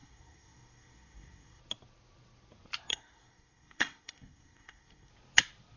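A series of sharp, short clicks and snaps, about seven in all and irregularly spaced, the loudest near the end, over a faint low hum.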